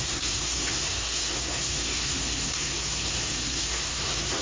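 Sliced carrots sizzling in a bubbling honey and cane sugar glaze in a skillet, stirred with a silicone spatula, with a few light clicks.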